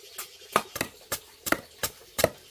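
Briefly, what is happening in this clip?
Hooked knife chopping down the side of a raw cassava root to strip the peel, striking the tuber and the wooden board beneath.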